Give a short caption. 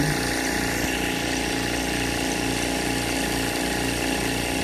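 Thomas Industries electric air compressor of a pond aeration system running with a steady hum and a regular low pulse, pumping air through the hose to diffusers in the pond.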